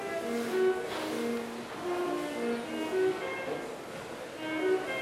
L'Aquila, Conservatorio 'A. Casella' - 2017-05-29 14-Conservatorio
L'Aquila AQ, Italy, 29 May 2017, 17:25